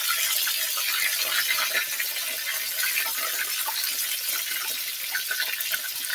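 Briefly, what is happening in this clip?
Breaded whole fish sizzling in hot oil in an electric skillet, a steady crackling hiss, with a few faint knocks of wooden spatulas as the fish is turned.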